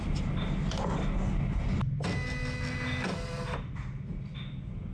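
A small electric motor whirs with a steady whine for about a second and a half near the middle, over a low rumble and a few clicks of handling noise.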